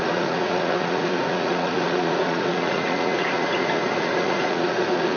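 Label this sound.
budgerigar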